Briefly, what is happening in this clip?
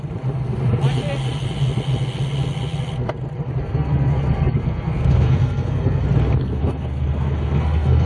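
Wind rushing over the microphone of a camera on a road bike riding at about 20 mph, with motor traffic on the road.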